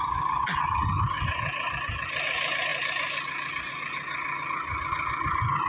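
Sonalika tractor's engine running steadily with a whining tone, somewhat fainter in the middle and stronger again near the end, with a few low thumps about a second in.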